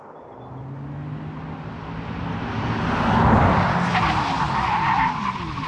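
Porsche Taycan 4 Cross Turismo electric car at speed: tyre and road noise with electric motor whine build to a peak about three and a half seconds in, then the whine falls in pitch. The sound cuts off abruptly just before the end.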